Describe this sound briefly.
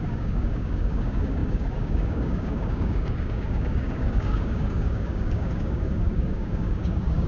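Road traffic with a steady low rumble.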